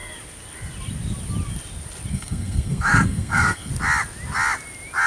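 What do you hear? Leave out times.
A crow cawing.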